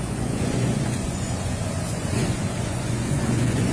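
Low, steady rumble of car engines and street traffic.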